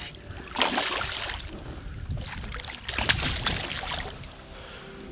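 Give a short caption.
A hooked fish thrashing and splashing at the water's surface beside a kayak, in two bursts.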